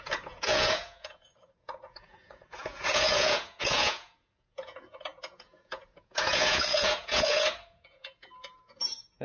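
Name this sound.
power drill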